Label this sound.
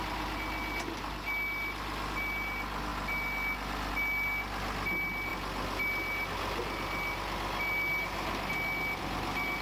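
reversing alarm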